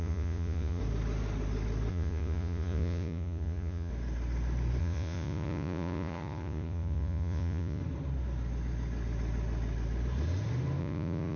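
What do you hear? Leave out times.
Carrera 238 Classic boat's engine being revved.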